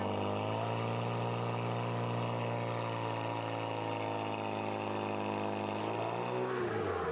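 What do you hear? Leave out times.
Portable fire pump's engine running hard while pumping water through the hoses.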